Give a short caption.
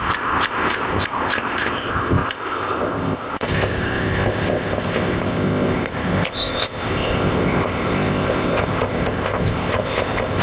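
Knife chopping onion on a wooden chopping block: quick repeated knocks of the blade on the board.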